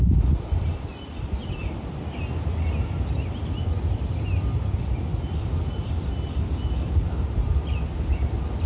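Small birds chirping in short, repeated calls over a steady low rumble, with a brief loud buffet on the microphone right at the start.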